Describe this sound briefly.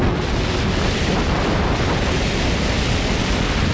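Loud, steady wind rush buffeting the microphone of a sport motorcycle at high speed, with the engine's drone underneath, its pitch drifting slowly up and down.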